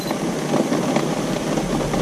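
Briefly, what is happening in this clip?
Steady low rushing background noise.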